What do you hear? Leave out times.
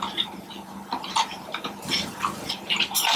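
Close-miked eating sounds: wet chewing and lip smacks in scattered short clicks as street tacos are eaten.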